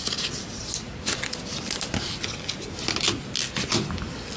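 Trading cards being handled and slid into plastic sleeves: faint rustling with a few sharp little clicks scattered through.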